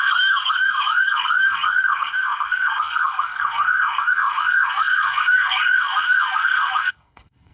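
Police car siren in its fast yelp mode: a rapid rising-and-falling wail at about three sweeps a second, cutting off suddenly about six and a half seconds in.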